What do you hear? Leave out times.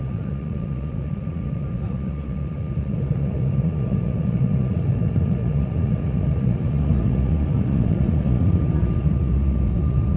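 Embraer 190's GE CF34-10E turbofan engines spooling up to takeoff thrust, heard inside the passenger cabin.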